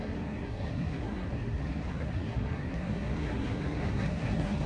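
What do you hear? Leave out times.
Empty covered hopper cars of a freight grain train rolling past: a steady rumble with wheels clacking on the rails.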